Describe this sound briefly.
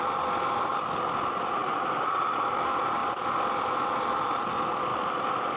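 Vertical milling machine's end mill cutting a slot in a metal shaft.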